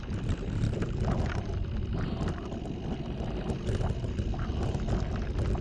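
Mountain bike ridden fast over a stony dirt trail: a steady rumble from the knobby tyres, with many small clicks and knocks as the bike rattles over loose rocks, and wind buffeting the microphone.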